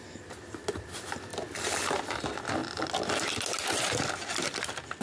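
Handling noise from rummaging through gel nail polish bottles in a cardboard box: a close, irregular run of small clicks, taps and rustles.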